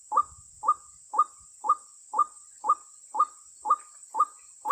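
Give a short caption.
White-breasted waterhen (ruak-ruak) calls.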